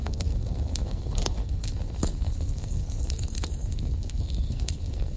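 Wood fire of glowing embers crackling: a steady low rumble with scattered sharp pops and crackles throughout, and a faint high wavering whistle in the middle.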